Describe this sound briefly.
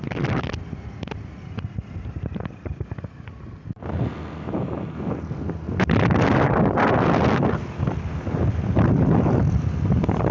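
Wind buffeting the microphone of a phone held by someone riding a moving motorbike or scooter, with road and vehicle noise underneath.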